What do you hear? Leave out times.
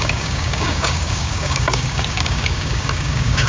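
Hand-lever metal citrus press squeezing orange halves.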